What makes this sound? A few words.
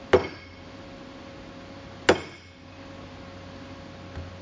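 mallet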